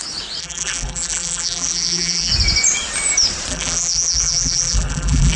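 A small songbird singing quick, high-pitched trills and warbling phrases over an uneven low rumble that builds from about half a second in.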